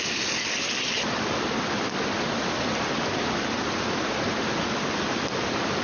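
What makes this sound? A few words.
sizzling food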